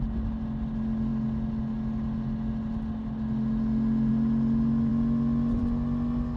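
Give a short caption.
Yamaha MT-10's crossplane inline-four running through an SC-Project SC1 exhaust while riding, its note holding steady.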